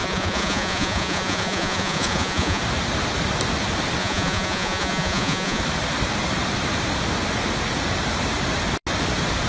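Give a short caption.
Large waterfall: a steady, dense rush of heavily falling water.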